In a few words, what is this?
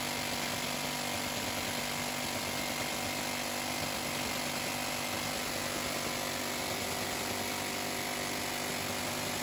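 machine gun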